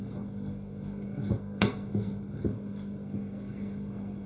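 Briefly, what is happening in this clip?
Metal spoon stirring a thick semolina-and-curd mix in a ceramic bowl.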